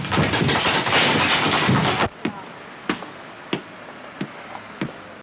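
A loud clatter for about two seconds that stops abruptly. Then comes a steady series of sharp knocks, about three every two seconds: a paver's hammer tapping stone paving slabs into place.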